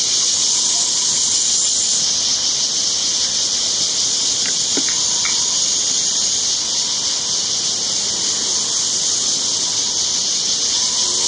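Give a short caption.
Dense chorus of insects, a steady high-pitched hiss that shifts slightly in pitch a few times.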